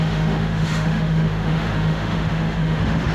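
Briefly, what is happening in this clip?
A boat's engine running steadily as a low, even hum, under wind buffeting the microphone and water rushing past.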